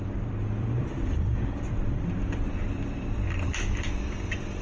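A low steady hum, with one sharp click near the end.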